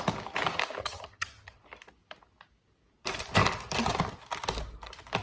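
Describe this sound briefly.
Plastic food packaging crinkling and rustling as frozen steamed buns are handled and taken out of their bags.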